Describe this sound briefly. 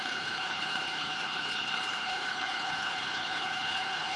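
Small Honda stationary petrol engine running steadily, spinning a classic motorcycle's front wheel fast while the brake shoes, coated with fine grinding paste, lap the high spot of a slightly out-of-round brake drum to cure brake judder.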